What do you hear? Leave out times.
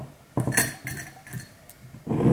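Glass swing-top jars with wire clasps handled on a table: a series of light knocks and clinks of glass and metal clasp.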